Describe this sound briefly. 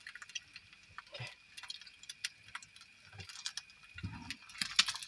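An egg frying in oil in a small nonstick pan on a portable gas stove, crackling and sizzling.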